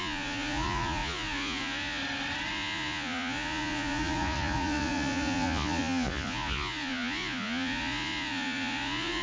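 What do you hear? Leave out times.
FPV quadcopter's motors and propellers whining, the pitch rising and falling constantly as the throttle changes.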